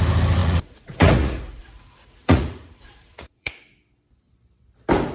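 Mk5 Volkswagen Jetta TDI's diesel engine idling, cutting off abruptly under a second in; then three sharp thuds of a car door shutting, each with a short ring, and two light clicks between them.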